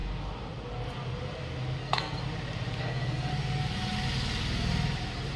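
A steady low hum of background noise, with one sharp click a little over two seconds in.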